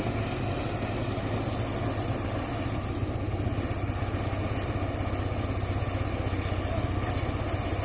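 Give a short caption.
Engine-driven portable rice thresher running steadily as bundles of rice stalks are fed into its drum, a constant mechanical drone.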